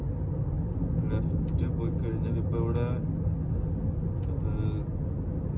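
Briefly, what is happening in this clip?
Steady low rumble of road and engine noise inside a moving car's cabin at road speed.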